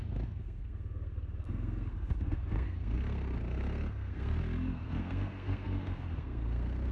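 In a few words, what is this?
motorcycle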